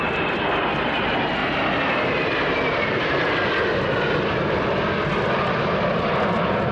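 Four General Dynamics F-16AM Fighting Falcons flying past in formation, their Pratt & Whitney F100 turbofan engines a loud, steady rush of jet noise with whining tones that fall in pitch as the jets go by.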